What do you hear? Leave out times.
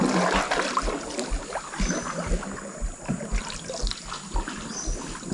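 Water splashing and trickling around a small wooden log canoe on a narrow stream.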